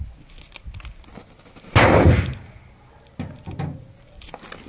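Forged cleaver striking a loose sheet-metal car bonnet: one loud bang with a short ringing decay about one and a half seconds in, followed by a few lighter knocks of the blade against the panel.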